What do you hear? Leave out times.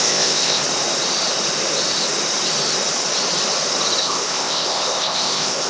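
Evening insect chorus: a steady high-pitched drone.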